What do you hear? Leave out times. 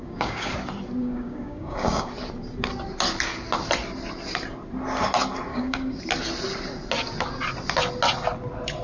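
A toddler chewing and biting a slice of whole-grain bread, with irregular small mouth clicks and smacks.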